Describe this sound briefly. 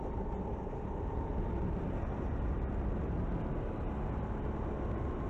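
Racing kart engine heard from on board under race load, its pitch slowly rising and falling with the throttle through corners and straights, over a heavy low rumble.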